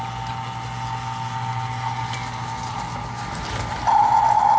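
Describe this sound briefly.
American Flyer S gauge EP-5 model electric locomotive running with its passenger cars on the track, giving a steady motor hum and whine.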